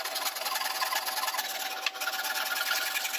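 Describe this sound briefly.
Fine-toothed handsaw cutting across a thick wooden block held in a bench vise.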